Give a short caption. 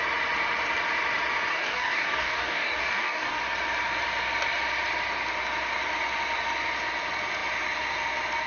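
Model freight train rolling past on curved sectional track.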